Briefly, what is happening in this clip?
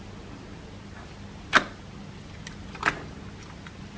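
A hand squishing runny homemade slime, pressing in and pulling out.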